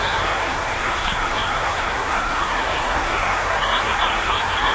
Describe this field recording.
Ling Kok Shan, with a height of 250m, located at the east part of Lamma Island, getting famous of its strange rocks. You can hear different kinds of bird and hawks calls, as well as some plane flying over. 菱角山高250米位於南丫島東部，有不少奇岩怪石。你可聽到不同鳥類和鷹的叫聲，以及飛機聲。, #Bird, #Hawk, #Eagle, #Seagull, #Crow, #Cricket, #Plane, #Wind